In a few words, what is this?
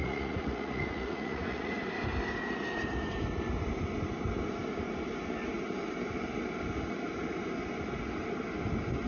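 model jet turbine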